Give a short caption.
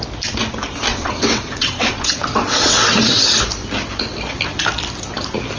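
A person chewing and biting into mutton paya (goat trotters) with rice: irregular wet clicks, crunches and smacks.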